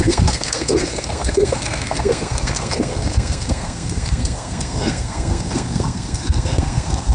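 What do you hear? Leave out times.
Hooves of several horses clip-clopping irregularly on the soft dirt of a show arena as they move around it, over a steady low rumble.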